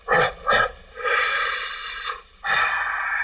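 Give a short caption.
Breathy, wheezing laughter without words: a few short gasps.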